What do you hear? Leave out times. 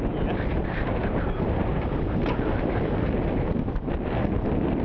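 Wind rushing over the microphone of a mountain bike rider's onboard camera, with frequent small knocks and rattles from the bike running over a dirt trail.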